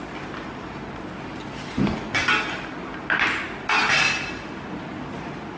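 Metal bench scraper knocking and clinking against the work surface while cutting dough: about five short, sharp strikes with a brief metallic ring, between about one and a half and four seconds in.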